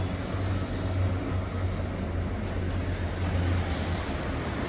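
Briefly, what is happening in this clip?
Empty autorack freight cars rolling past, a steady rumble of steel wheels on the rails.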